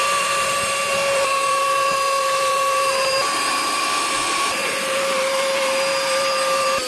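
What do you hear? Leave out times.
Cordless handheld vacuum cleaner running steadily with a motor whine while picking up dog hair; the whine shifts slightly in pitch a few times as the load on the motor changes.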